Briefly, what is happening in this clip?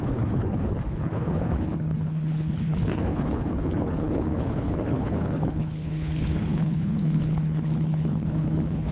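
Electric motor and propeller of a Carbon-Z Cessna 150 radio-controlled model plane buzzing in flight at a steady pitch, with heavy wind noise on the microphone.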